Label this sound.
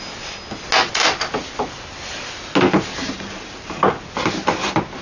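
metal rail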